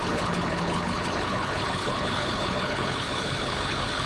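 The Navistar Powerstroke diesel engine of an International rollback tow truck idles steadily, running the hydraulics as the bed and winch controls are worked.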